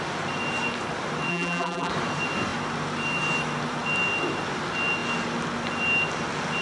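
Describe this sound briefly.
Heavy-haulage truck's reversing alarm beeping at an even pace, a single high tone, over the low steady running of the truck's diesel engine as the multi-axle low-loader creeps along.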